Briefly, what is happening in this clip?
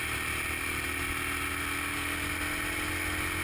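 Honda scooter engine running while riding along a road.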